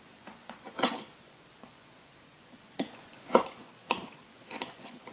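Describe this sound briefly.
Metal knife and fork clinking and scraping on a plate while cutting pancakes.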